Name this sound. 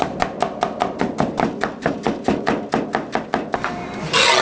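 knife chopping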